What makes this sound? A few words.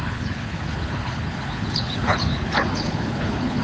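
dog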